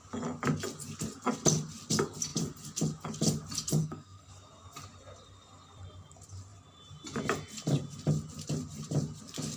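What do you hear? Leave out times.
Stone roller (nora) knocking and rubbing against a stone grinding slab (shil) as wet thankuni leaves are crushed into a paste, in quick repeated strokes. There are two bouts of grinding with a short pause in between.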